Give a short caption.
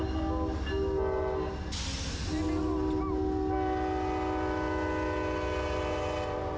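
Amtrak passenger locomotive's air horn sounding three long chord blasts as the train pulls in, over the steady rumble of the diesel locomotives and wheels on the rails.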